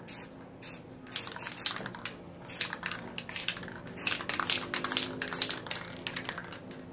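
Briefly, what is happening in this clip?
Aerosol spray-paint cans sprayed in short bursts, the hiss starting and stopping again and again. A few sharp clicks and knocks come between the bursts.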